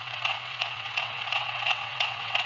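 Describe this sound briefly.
A few clicks as batteries are seated in a 1960 AIWA TP-31 portable rim-drive reel-to-reel tape recorder.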